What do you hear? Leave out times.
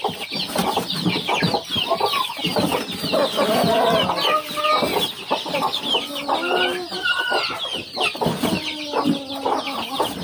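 Chickens calling: a continuous chorus of high, rapid peeps, with lower clucking calls now and then and the rustle of cardboard and string being handled.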